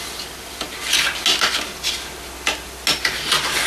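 Plastic channel cover strip being pressed by hand into the slot of an aluminium V-slot extrusion, snapping in as it goes: a string of short, sharp clicks at irregular spacing.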